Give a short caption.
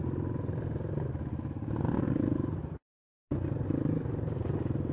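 A Honda CRF230 dirt bike's single-cylinder four-stroke engine runs at low speed over rough ground.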